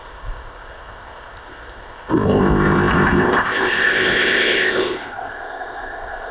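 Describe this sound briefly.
Scuba diver breathing on a regulator underwater.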